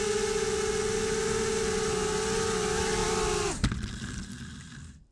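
Brushless motors and propellers of a 250-size FPV racing quadcopter whining at a steady pitch, heard from its onboard camera. About four seconds in there is a sharp knock as it comes down on the concrete floor, the motors cut out, and the sound fades away.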